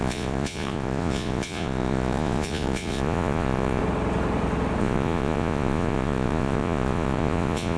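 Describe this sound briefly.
Busy stall noise: a steady low hum with irregular sharp metallic clicks and knocks.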